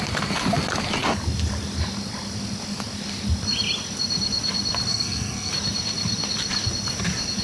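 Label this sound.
horse hooves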